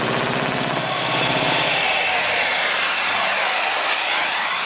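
Isuzu Traga light truck's diesel engine clattering under load as the truck climbs close by. About two seconds in, the clatter gives way to a louder rush with sliding whining tones as it passes.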